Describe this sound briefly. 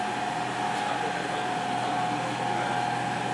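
Steady drone of underground metro station machinery: an even rush with a constant whine and a low hum underneath.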